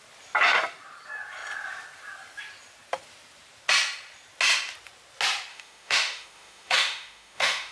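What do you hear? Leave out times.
Wooden stakes being pounded into sandy ground by hand: one loud blow.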